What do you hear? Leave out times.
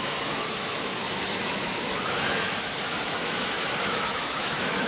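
Heavy rain and rushing floodwater, a loud, steady noise.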